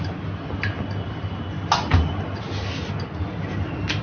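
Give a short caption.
Wooden rolling pin rolling and knocking against a round wooden board while rolling out maida dough.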